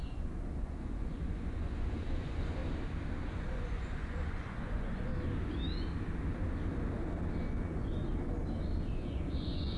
Niévroz, Rue Henri Jomain, blackbird
Niévroz, France, 30 April